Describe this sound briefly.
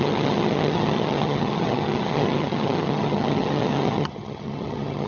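Cabin noise of an Embraer E170 on final approach: the steady rush of airflow and the wing-mounted GE CF34 turbofans.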